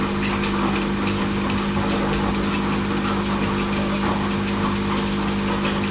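Aquarium pump humming steadily and low, with a faint crackle of tiny ticks over it.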